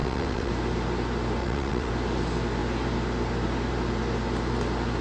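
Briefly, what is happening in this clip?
Steady low hum with hiss that does not change, with no distinct events: the recording's background noise, like a fan or electrical hum.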